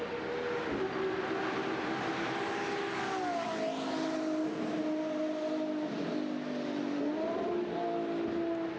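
Ferrari LaFerrari's 6.3-litre V12 at speed as the car drives past on a wet track, its high engine note stepping down about a second in, dropping sharply as it goes by, then climbing again near the end. A hiss of tyre spray off the wet surface runs under the engine.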